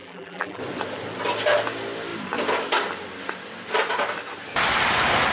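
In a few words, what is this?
knife chopping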